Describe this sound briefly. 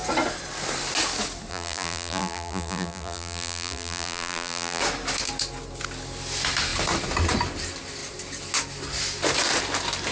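Irregular clinking and clattering of small hard objects being handled, with scattered sharp clicks and a few scraping, rustling swishes.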